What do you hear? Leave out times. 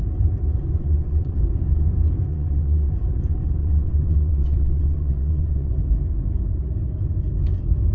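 Car cabin noise while driving slowly: a steady low rumble of engine and tyres on the road.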